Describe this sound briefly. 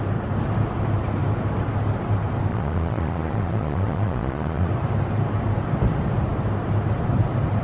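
Steady rumble of heavy road traffic going past.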